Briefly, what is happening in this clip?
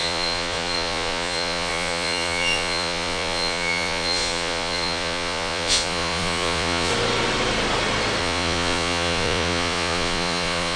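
A double-decker bus running on the road, heard from near its axle: a steady rumble of engine and road noise.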